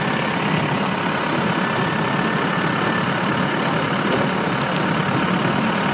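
Steady road and engine noise of a moving van, heard from inside the cabin, even and unchanging throughout.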